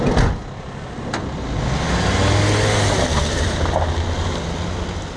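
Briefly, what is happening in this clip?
Van engines running, with a few sharp knocks such as doors shutting.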